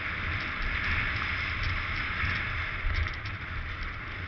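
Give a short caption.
Wind buffeting a helmet-mounted camera during a fast mountain-bike descent, over the hiss of tyres rolling on a packed dirt and gravel trail, with sudden thumps from bumps.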